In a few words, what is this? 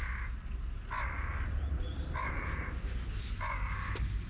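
crow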